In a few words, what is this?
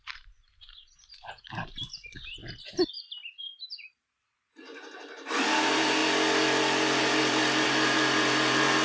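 power tool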